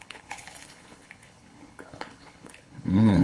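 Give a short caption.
A man bites into and chews a toasted bagel sandwich filled with bacon, egg, cheese and bologna, with faint crunching and chewing.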